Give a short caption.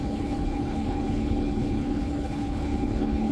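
Airliner cabin noise in flight: a steady jet-engine drone and rushing air with a constant low hum, heard from inside the cabin at a window seat.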